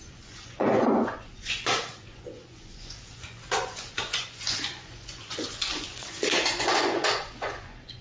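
Hands massaging a face in a buccal facial massage: quiet, irregular rubbing and handling strokes on the skin, the loudest about half a second in.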